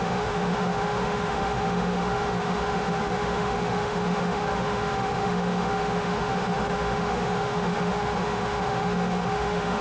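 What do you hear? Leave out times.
Steady mechanical hum with a few held tones, one middle and one higher, and no change in level.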